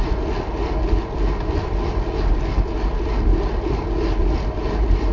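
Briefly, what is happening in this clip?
Wind rushing over the microphone of a handlebar-mounted camera on a moving bicycle, a loud steady low rumble, with the tyres rolling on pavement underneath.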